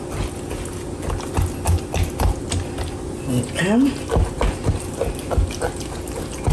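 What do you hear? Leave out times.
Hands and a fork working seasoning paste under the skin of a raw turkey in a bowl.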